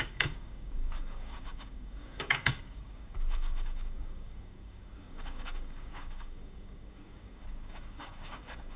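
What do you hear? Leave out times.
Watercolour brush scrubbing and dabbing wet paint onto cold-pressed cotton paper, a soft scratching in several short spells.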